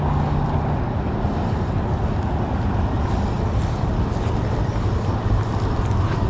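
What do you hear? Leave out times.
Steady road traffic noise from cars on a busy road.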